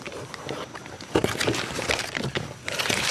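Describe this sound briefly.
Cardboard box and paper packaging rustling and crinkling in uneven bursts as the parts inside are handled.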